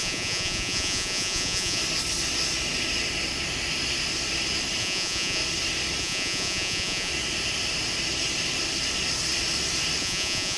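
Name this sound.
hot air station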